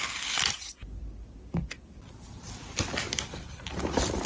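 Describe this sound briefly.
Scattered light clicks and taps of objects being handled.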